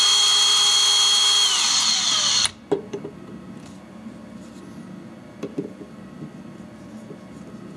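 Makita cordless drill spinning a 3D-printed helix looper spooling mechanism at a steady speed, a high whine that holds its pitch and then winds down and stops about two seconds in. After that only a few faint clicks from the parts being handled.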